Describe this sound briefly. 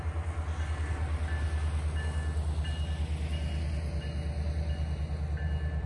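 Canadian Pacific EMD GP20C-ECO diesel locomotives approaching, their engines a low rumble that grows louder as the train nears.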